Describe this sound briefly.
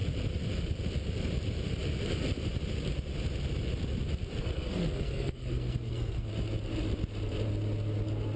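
1991 Mazda Miata's 1.6-litre four-cylinder engine running at speed, mixed with heavy wind and road noise.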